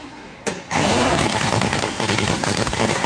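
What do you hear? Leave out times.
Pneumatic impact wrench hammering on a truck's wheel nuts: long runs of rapid rattling.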